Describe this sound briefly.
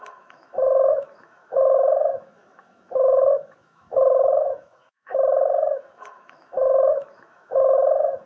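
Streptopelia doves cooing.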